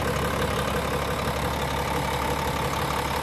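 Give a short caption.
2001 Volvo VNL semi truck's diesel engine idling steadily, heard close up in the open engine bay.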